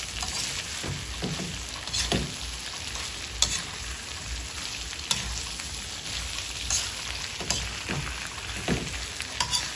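Shrimp sizzling in a stainless-steel wok with garlic. A metal spatula scrapes and knocks against the pan every second or two as the shrimp are stirred.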